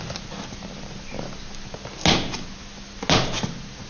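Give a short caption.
Hands working open a cardboard shipping box.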